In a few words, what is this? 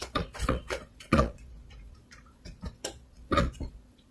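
spatula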